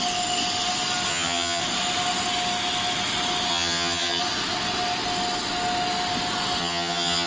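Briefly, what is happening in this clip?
PP/PPR pipe extrusion line running: a steady whir of drive motors and pumps with a constant whine and a high hiss.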